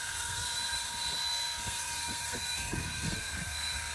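Southern Railway 630, a 2-8-0 steam locomotive, idling loudly: several steady whining tones over a low rumble, with irregular low thumps.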